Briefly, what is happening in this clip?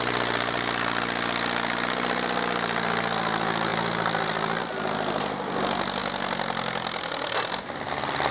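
Belarus MTZ-82 tractor's four-cylinder diesel running steadily under load while pulling a stubble cultivator through the soil.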